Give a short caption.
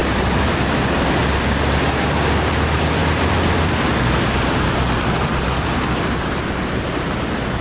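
Loud rushing of a swift, swollen river, running high and fast after heavy overnight rain, with an SUV's engine running at low revs underneath; the engine note steps to a new pitch a few times as the vehicle crosses.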